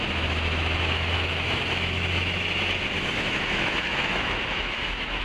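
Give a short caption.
Lorries and cars passing on a wet road: the low drone of heavy diesel engines under a steady hiss of tyres on the wet surface.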